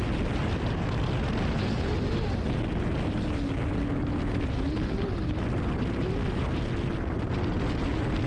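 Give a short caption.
A steady, loud rumble of engine and wind noise.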